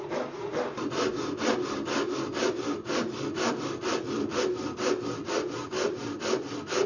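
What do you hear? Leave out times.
Ryoba Japanese pull saw crosscutting a wooden board with its fine crosscut teeth.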